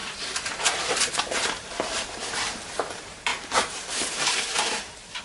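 Fabric tactical vest being handled: soft rustling of the cloth with scattered light clicks and taps.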